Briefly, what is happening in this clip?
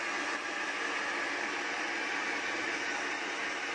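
Handheld hair dryer switched on and running steadily, a loud even rush of air over a low motor hum, blowing a small dog's damp fur dry.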